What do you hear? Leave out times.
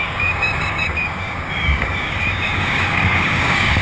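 Steady rush of wind over the microphone of a camera on a paraglider in flight.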